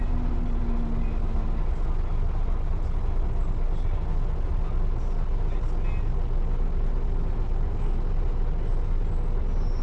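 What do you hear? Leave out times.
Scania L94UB bus running, heard from inside the cabin.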